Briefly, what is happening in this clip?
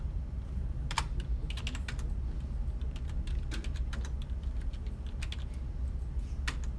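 Computer keyboard keys clicking in short bursts of a few strokes each, as numbers such as 3.6 and 4.5 are typed in and entered, over a steady low hum.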